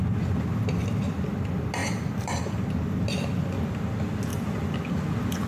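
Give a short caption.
A metal fork clinking and scraping on a plate while noodles are eaten.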